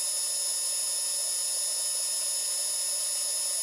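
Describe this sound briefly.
Metal lathe running with a steady high-pitched whine over a faint hiss while a tool turns down a mandrel.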